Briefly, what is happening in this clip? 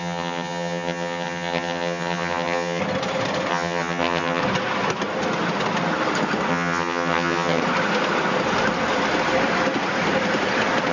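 Ride-on miniature railway train running along its narrow-gauge track, heard from one of its open wagons: a steady rolling noise of the wheels on the rails with a steady hum.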